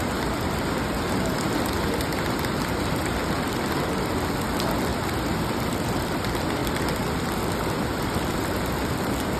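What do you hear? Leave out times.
Heavy typhoon rain falling steadily onto a flooded street: a dense, even hiss that does not let up.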